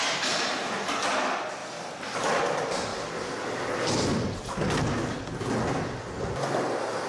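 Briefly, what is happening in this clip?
Skateboard wheels rolling on smooth concrete, broken by the knocks and thuds of tricks: the board popping, striking ledges and landing.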